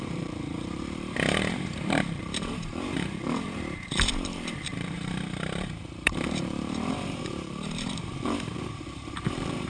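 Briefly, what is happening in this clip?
Dirt bike engines running slowly on a tight woods trail, the throttle opening and closing so the engine note rises and falls.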